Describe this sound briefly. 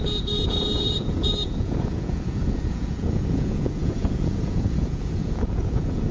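Wind and road noise of a motorcycle ride through city traffic.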